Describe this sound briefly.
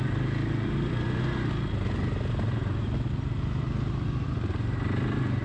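Quad (ATV) engine running steadily while riding along a trail.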